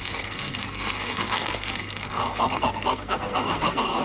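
Wrapping around a small ring box being undone by hand: irregular rustling and crinkling, busiest towards the end.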